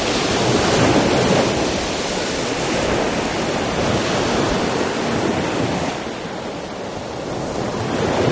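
A steady rushing noise like surf, swelling and easing, that drops a little for about a second around six seconds in.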